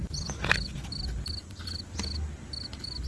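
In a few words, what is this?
cricket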